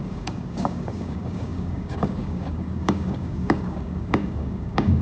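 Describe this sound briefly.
Irregular light taps and clicks of hands handling pieces of dumpling dough on a plastic cutting board, over a steady low hum.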